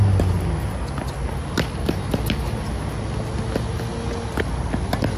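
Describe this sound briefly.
Tennis ball struck by rackets and bouncing on a hard court during a rally.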